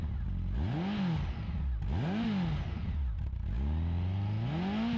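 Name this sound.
motorcycle engine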